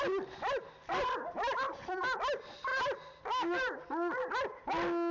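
Coonhounds baying at a raccoon in a wire live trap: a rapid string of short, rising-and-falling barks, about three a second, ending in one long drawn-out bay.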